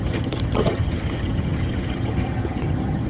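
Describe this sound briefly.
Penny skateboard's plastic deck and metal trucks being handled and adjusted as the trucks are loosened a notch: a few scattered clicks.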